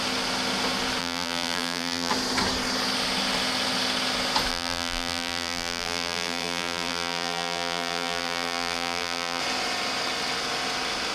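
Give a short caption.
John Deere compact tractor's three-cylinder diesel engine running steadily while it pulls a rear box blade that scrapes across the barnyard ground.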